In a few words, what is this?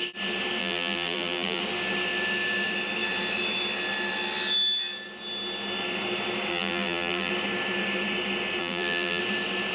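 table saw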